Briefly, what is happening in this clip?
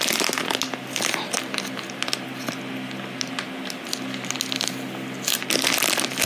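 Handfuls of blue kinetic sand being crumbled and dropped onto a heap of sand: dense, crackly rustling in uneven bursts.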